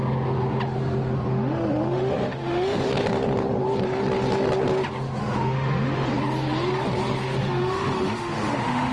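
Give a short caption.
Drift cars sliding sideways: engines revved hard, their pitch climbing and dropping again and again as the throttle is worked, over the continuous squeal and hiss of spinning, smoking tyres.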